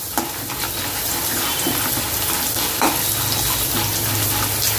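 Chana dal and peanuts sizzling in hot oil in an aluminium kadai while a metal ladle stirs them, with a couple of sharp clicks of the ladle against the pan, the loudest about three seconds in.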